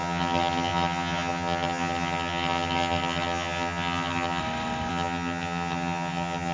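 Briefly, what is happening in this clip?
Speedboat engine running at a steady cruising speed under the rush of water and wind.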